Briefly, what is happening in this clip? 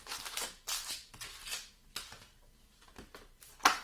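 Foil hockey card packs rustling and crinkling as they are pulled from an opened hobby box and set down in stacks on a table. There is an irregular run of short rustles and light taps.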